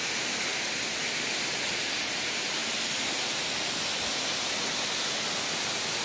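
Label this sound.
waterfall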